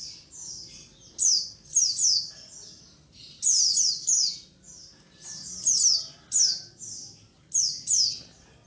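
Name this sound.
white-eye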